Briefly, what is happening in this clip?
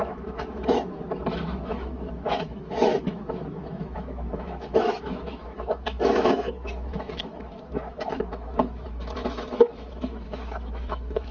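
Close-miked slurping and chewing of instant noodles.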